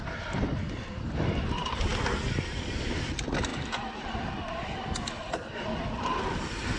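Santa Cruz Heckler mountain bike rolling along a dirt singletrack: tyres rumbling over the dirt with wind noise on the microphone, and a few sharp clicks and rattles from the bike over bumps.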